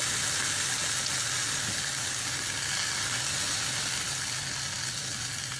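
Kale sizzling steadily in a hot Lodge cast-iron skillet just after chicken stock has been poured in, a constant hiss, with a few light clicks of a silicone spatula stirring the greens.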